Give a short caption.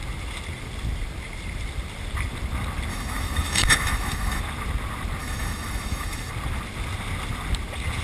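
Water rushing past the hulls of an F-22R trimaran under sail, with wind on the microphone.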